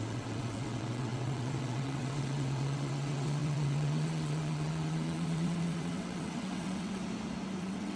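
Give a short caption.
Blue Angels F/A-18 Super Hornet jets on the ramp at engine start.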